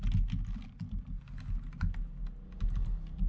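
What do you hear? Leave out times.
Typing on a computer keyboard: runs of quick keystrokes.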